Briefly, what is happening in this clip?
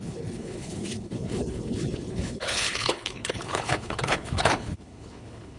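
Raw minced meat being handled and mixed, with scattered sharp clicks and crackles; the sound changes abruptly several times.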